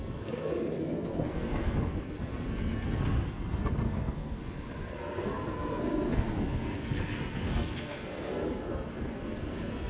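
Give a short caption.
Wind rushing over the microphone of a camera riding the SBF Reverse Time spinning ride, with a low rumble that keeps rising and falling as the ride turns.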